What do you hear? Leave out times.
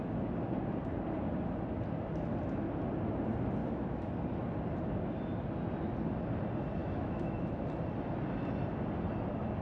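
A freight train rolling steadily across a railway bridge: an even, unbroken noise of wagons running on the rails, with a few faint, brief high tones now and then.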